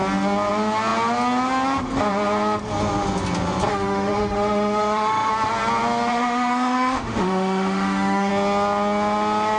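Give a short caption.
Mazda RX-7 race car's 13B rotary engine heard from inside the cabin.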